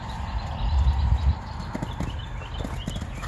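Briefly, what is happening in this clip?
Horse's hoofbeats thudding on sand footing as it canters under a rider.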